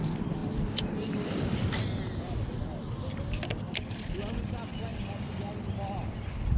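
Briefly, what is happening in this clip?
Wind buffeting the microphone in a steady low rumble.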